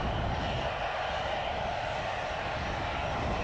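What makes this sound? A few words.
jet engine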